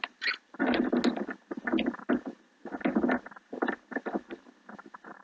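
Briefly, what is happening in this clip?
Hook pick scraping and clicking on the standard pin tumblers inside a small Wolf Dog padlock's keyway as the pins are worked under tension. The sound is irregular runs of light metallic taps and short scrapes, some pauses between them.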